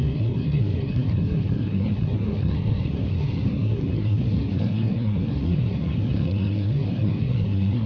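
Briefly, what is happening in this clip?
Jet airliner cabin noise in flight: the engines and airflow make a loud, steady, deep rumble that fills the cabin.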